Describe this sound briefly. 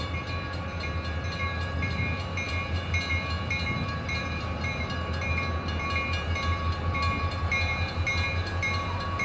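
Conrail diesel freight locomotives running past with a steady low engine and wheel rumble that grows louder as the train approaches, under a steady, rapidly pulsing ringing from a grade-crossing bell.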